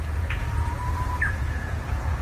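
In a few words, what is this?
bird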